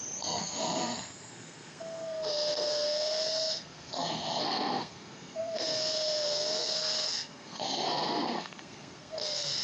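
A sleeping baby snoring softly in a slow, even rhythm, every second breath carrying a thin, steady whistling wheeze; the whistled breaths come three times, with plainer rushes of breath between them.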